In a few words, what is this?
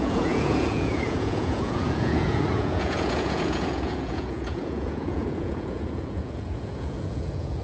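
roller coaster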